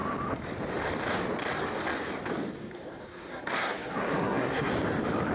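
Skis hissing and scraping over groomed snow on a downhill run, with wind rushing over the microphone. A short, harder scrape comes near three and a half seconds in, and the rushing is louder after it.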